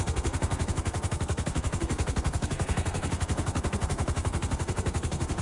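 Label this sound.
rattle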